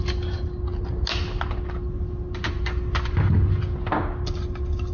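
Scattered light clicks and taps of plastic and wire as a computer fan and its leads are handled, a few of them louder, over a faint steady hum.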